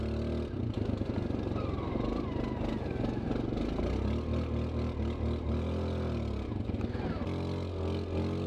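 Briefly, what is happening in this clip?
Linhai 400S Dragonfly ATV engine under way.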